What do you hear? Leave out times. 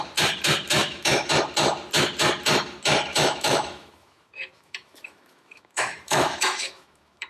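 Claw hammer gently tapping a metal brake knuckle onto a Ferguson TED20 tractor's brake cross shaft, knocking it into position over the key.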